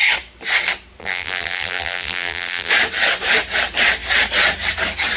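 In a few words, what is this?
squeegee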